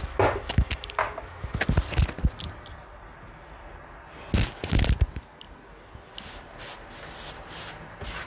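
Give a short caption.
Glass bottle and glass beaker knocking and clinking against a hard countertop as they are handled and set down, in three clusters of short sharp knocks.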